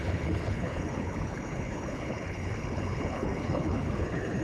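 Pot of sinigang soup boiling on a stove: a steady rushing, bubbling noise with a low rumble underneath.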